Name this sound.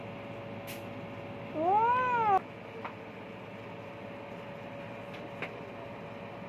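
cat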